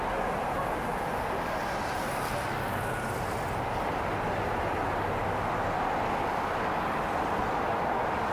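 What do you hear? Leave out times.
Steady city street traffic at a busy intersection.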